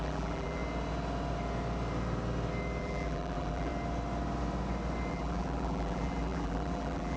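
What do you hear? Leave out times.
The motor of an aerial work platform (lift) running steadily, with a high warning beep sounding on and off.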